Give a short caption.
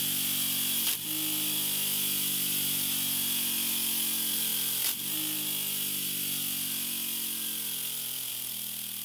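Moto Guzzi V7 III's air-cooled 90° V-twin running steadily through a MIVV Ghibli aftermarket silencer, with three brief dips in the sound.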